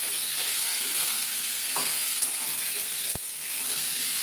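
Cubed pumpkin, soya chunks and chana dal sizzling steadily in hot oil in a stainless-steel kadai while a metal spatula stirs them. A few light clicks and one sharp knock a little over three seconds in.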